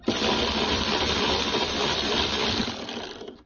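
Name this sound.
power ratchet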